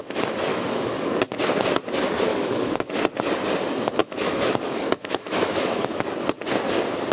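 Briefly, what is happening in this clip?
Fireworks display: a rapid, irregular string of sharp bangs from bursting aerial shells.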